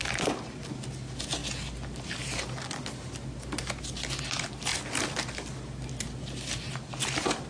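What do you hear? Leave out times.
Clear plastic binder sleeves crinkling and rustling as the pages of a ring binder of photocards are turned and cards handled, with scattered crackles and a few louder clicks. A faint steady low hum runs underneath.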